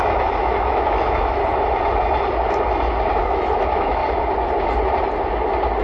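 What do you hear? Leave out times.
Long container freight train rolling past at a distance, the steady noise of its wagons on the rails slowly fading as it goes away.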